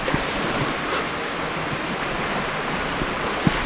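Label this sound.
waves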